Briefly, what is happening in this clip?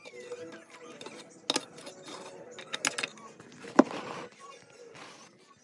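Handling noise of plastic Lego pieces: several sharp clicks and knocks.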